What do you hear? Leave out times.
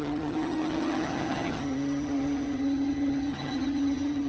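Nissan GT-R GT3's twin-turbo V6 engine racing, heard from inside the cockpit: a steady high engine note that climbs slowly as the car accelerates.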